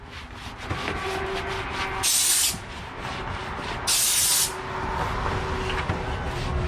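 McCulloch steam cleaner's wand releasing two short blasts of hissing steam, each about half a second long, around two and four seconds in.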